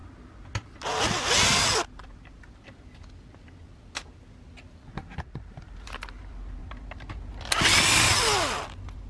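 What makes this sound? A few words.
power drill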